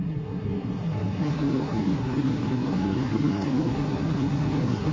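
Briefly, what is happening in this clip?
Ninja Foodi XL dual-zone air fryer's convection fan running.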